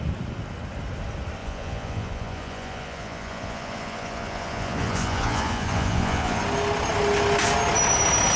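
Volvo semi-truck hauling a loaded drop-deck trailer approaches, its engine and tyres growing steadily louder as it nears. A short squeal and a sharp click come near the end.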